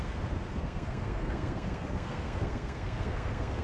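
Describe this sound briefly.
Loud, steady wind buffeting the microphone of a camera on a Kawasaki Ninja 250 motorcycle riding at road speed, a deep rumbling rush with no clear engine note standing out.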